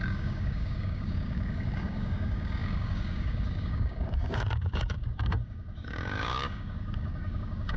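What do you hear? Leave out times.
CFMoto Terralander 800 ATV engine running under way on sand, steady for most of the time.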